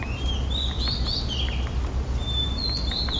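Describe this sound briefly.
Freckle-breasted woodpecker tapping on wood in runs of quick, light taps. A bird calls over it in three bouts of high, falling notes, and these calls are the loudest sounds.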